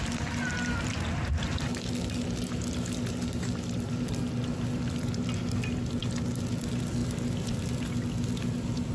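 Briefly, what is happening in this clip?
Beer-battered catfish frying in oil in a cast iron skillet over a campfire: a steady sizzle and bubbling.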